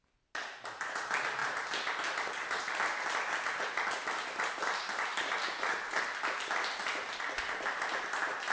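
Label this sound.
applause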